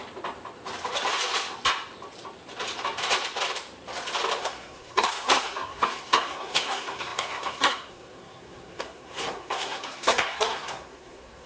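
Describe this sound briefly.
Rummaging through tools.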